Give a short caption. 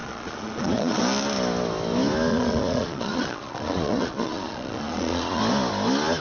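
Dirt bike engine running under the rider, revving up and falling back again and again as the throttle is worked along a rough trail.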